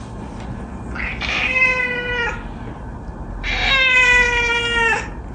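A domestic cat meowing twice: two long, drawn-out meows of over a second each, the second a little longer.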